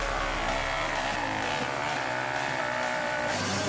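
Off-road dirt bike engine revving hard, its pitch rising and falling with the throttle as it claws up a steep loose-dirt climb.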